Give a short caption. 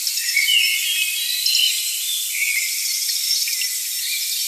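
High-pitched nature chorus of chirping and trilling insects and birds, with many short overlapping calls and fast trills.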